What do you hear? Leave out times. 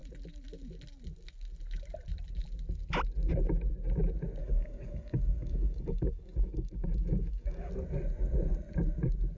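Underwater handling noise from a speargun-mounted camera.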